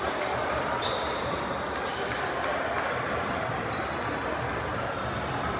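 Basketball gym sounds: sneakers squeaking briefly on the hardwood court about half a second in and again about three and a half seconds in, a few ball bounces, and background voices in the echoing hall.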